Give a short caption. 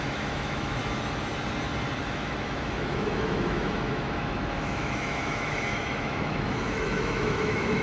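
A small 50 kg welding positioner's electric motor and gear drive running as its turntable rotates: a steady mechanical hum with a few held tones.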